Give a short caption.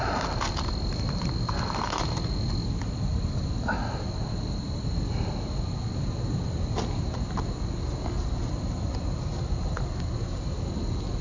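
Insects chirring steadily in dry grass, a continuous high-pitched drone.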